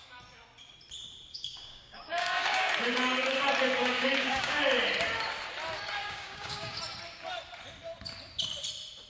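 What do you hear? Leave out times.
Basketball being dribbled on a hardwood gym floor during play, with players' and spectators' voices echoing in the gym.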